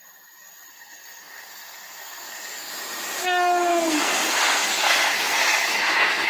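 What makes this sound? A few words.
train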